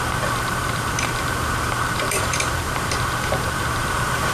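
Light clicks and taps of ceiling-fan blade parts and small screws being handled, with one sharper click about two seconds in, over a faint steady hum.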